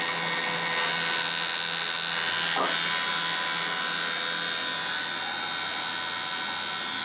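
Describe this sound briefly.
Refrigeration vacuum pump running with a steady electric hum while it evacuates the split AC's refrigerant lines through the service valves.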